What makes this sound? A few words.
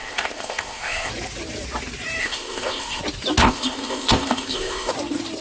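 bamboo knocking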